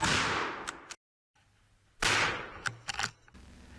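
Two gunshots from a hunting gun fired at a deer, about two seconds apart, each with a long echoing tail through the woods, followed by a few quick short clicks.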